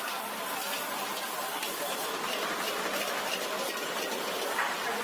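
Chicken fried rice sizzling in a large wok as it is tossed with two metal spatulas, a steady hiss with a few light clicks of the spatulas against the wok.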